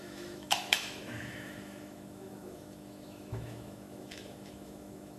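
Two quick, sharp plastic clicks from a handheld milk frother's handle and whisk wand being fitted together about half a second in, followed later by a soft low knock of handling; the frother is not running, as no battery has been fitted yet.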